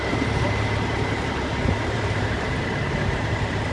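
Heavy truck engine idling: a steady low hum with a thin, steady high tone above it.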